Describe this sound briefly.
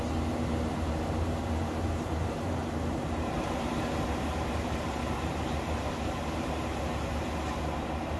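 Steady cabin noise of a Boeing 737-800 in flight: a deep, even rumble with a rushing hiss over it.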